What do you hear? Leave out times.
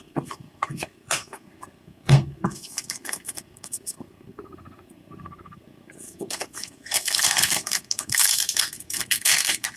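Light clicks and taps of trading cards being handled.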